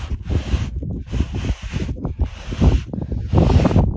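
Wooden sandboard dragging slowly through soft dune sand, a rough scraping hiss of sand against the board, with irregular wind buffeting on the microphone. The board is bogging down in the sand instead of gliding.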